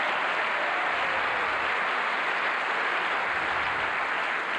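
Audience applauding, a steady dense patter of many hands that eases slightly near the end.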